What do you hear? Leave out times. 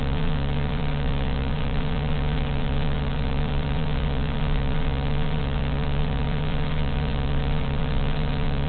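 Steady electrical mains hum with several overtones over a faint hiss, unchanging throughout.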